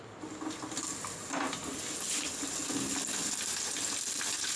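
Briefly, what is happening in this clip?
Sun-dried amla (Indian gooseberry) slices dropped into smoking-hot mustard oil in a frying pan, sizzling and crackling.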